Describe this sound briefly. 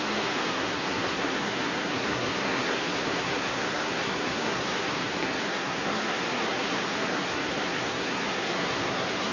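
Steady rushing roar of a waterfall and whitewater pouring through a narrow rock gorge.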